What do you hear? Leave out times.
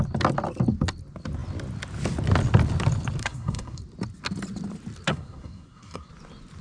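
Irregular knocks and clatter on a plastic fishing kayak as the angler moves about, sits down into the seat and handles rods and gear.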